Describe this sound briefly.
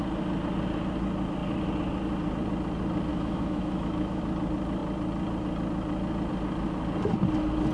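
Car engine and road noise heard from inside the cabin.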